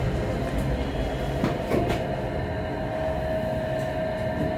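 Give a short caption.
Kone traction elevator car travelling, heard from inside the cab as a steady riding rumble.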